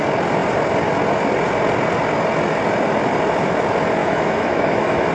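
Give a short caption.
Steady roar of a blowtorch flame burning without a break.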